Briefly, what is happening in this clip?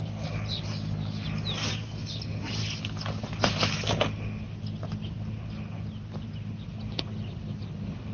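Rural outdoor ambience: a steady high-pitched insect drone, like a cricket or cicada, with scattered short bird chirps and rustles over a low steady hum.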